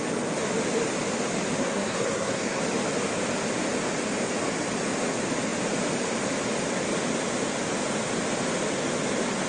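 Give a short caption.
White water pouring down a stepped concrete cascade with baffle blocks into a river: a steady, even rush of falling water.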